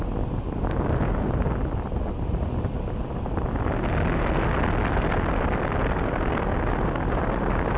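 Outdoor unit of a Bryant Evolution two-stage heat pump running in cooling mode, heard from just over its top fan outlet: the condenser fan's discharge air rushes loudly and steadily across the microphone as wind noise.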